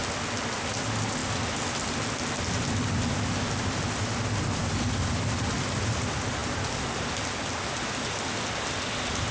Sound effects > Natural elements and explosions
Rain (moderate)
Moderate rain and some thunder in the back. Recorded in springtime in the north of Italy
thunderstorm, field-recording, rain, nature